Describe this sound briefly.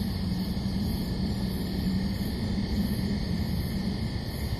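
Steady hiss from a night-vision trail camera's microphone.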